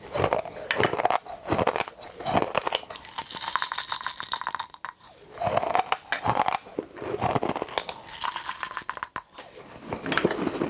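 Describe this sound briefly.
Close-miked crunching and chewing of tiny hard sugar candies, with several spells of the little candies rattling as they are tipped from small glass bottles into the mouth.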